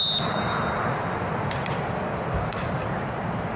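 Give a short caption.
Umpire's whistle.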